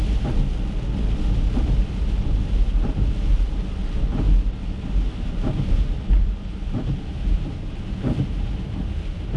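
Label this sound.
car in rain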